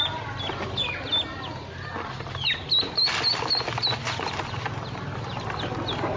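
Domestic ducklings peeping: short, high calls that drop in pitch, coming thickest about three to four seconds in. Along with them, a brief scrabbling of feet and wings in a plastic basin.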